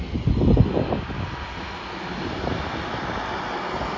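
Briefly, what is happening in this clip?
Diesel dump trucks driving past one after another, the engine and tyre noise of each swelling and fading.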